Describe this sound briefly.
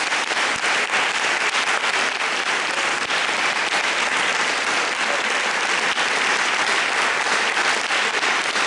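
An audience applauding, steady and unbroken.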